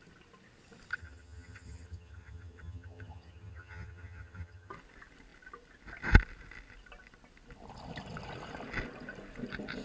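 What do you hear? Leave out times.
Scuba diver breathing through a regulator.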